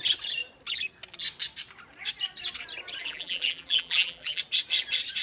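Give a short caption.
A flock of budgerigars chattering: fast runs of high, scratchy chirps and warbles in bouts that come and go.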